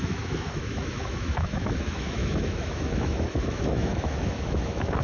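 Wind buffeting the microphone in uneven gusts, over the rush of choppy sea and the white water thrown up by a fast pilot boat running alongside.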